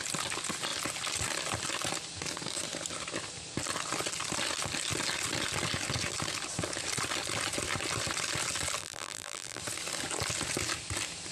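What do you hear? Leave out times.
Wooden spoon stirring and scraping a butter, sugar and egg mixture around a plastic bowl: a continuous dense run of quick scrapes and small knocks as the mixture is creamed.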